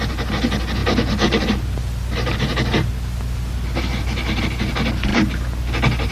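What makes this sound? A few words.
breathing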